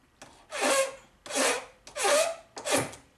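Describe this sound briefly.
Flat hand file rasping across the mouth of a brass cartridge case, filing down a high spot to even the case length.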